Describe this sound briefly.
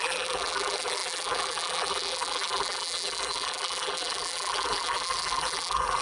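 Evolution S355MCS 14-inch metal-cutting chop saw spinning up with a rising whine.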